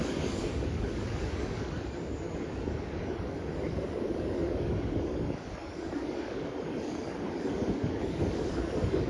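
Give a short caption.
Double-stack intermodal container train rolling past, a steady rumble and clatter of its wheels on the rails.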